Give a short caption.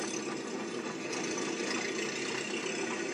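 Steady mechanical running noise with a rattle, holding an even level throughout with no breaks or changes.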